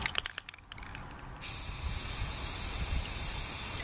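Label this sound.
spray paint can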